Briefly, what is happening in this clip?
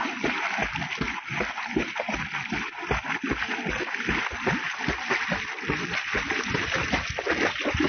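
A Labrador retriever splashing and paddling through shallow canal water, with irregular splashes over a constant rush of churned water.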